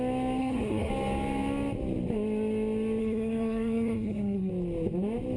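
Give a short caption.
Honda Integra's four-cylinder engine under hard track driving, heard from inside the cabin. The engine note climbs steadily through the revs and drops sharply several times as the throttle comes off and back on.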